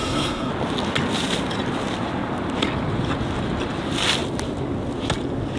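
Hand-forged iron soeseurang (Korean digging fork) striking into hard, dry soil: three sharp strikes a second or two apart, with a softer rustle of broken earth about four seconds in.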